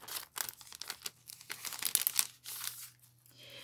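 A clear plastic bag and paper cards crinkling and rustling in short, irregular bursts as they are handled.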